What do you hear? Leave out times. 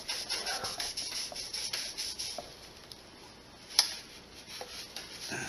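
Hand wiping Gojo hand cleaner off the painted cast-iron head of a vintage Minnesota sewing machine with a rag: faint, uneven rubbing and scuffing.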